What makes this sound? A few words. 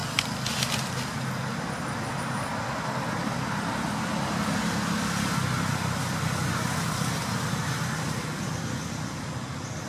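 traffic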